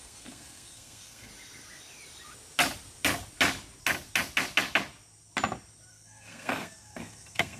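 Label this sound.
wood chopping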